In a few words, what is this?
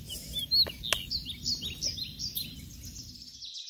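bird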